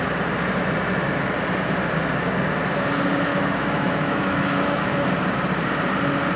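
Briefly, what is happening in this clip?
Kobelco excavator's diesel engine running steadily.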